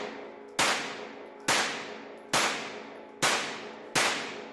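Glock 17 Gen 5 MOS 9mm pistol fired at a steady pace, about six shots a little under a second apart. Each crack rings and echoes off the walls of an indoor range.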